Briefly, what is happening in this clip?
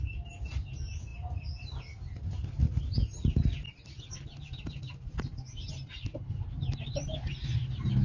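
Bar of soap rubbed quickly back and forth over a wet engraved trophy plate by hand, a fast, fluttering run of short scrubbing strokes.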